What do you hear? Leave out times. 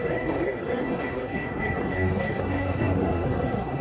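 GO Transit commuter train of bilevel coaches passing over a level crossing.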